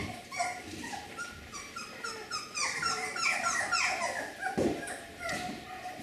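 Beagle puppies whimpering in a string of short, high, falling squeaks, coming quickest between about two and a half and four seconds in. A single thump about four and a half seconds in.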